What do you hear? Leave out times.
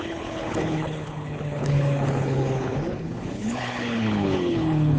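BMW E30's M42 four-cylinder engine heard from inside the cabin, pulling under acceleration on the road. Its note climbs steadily.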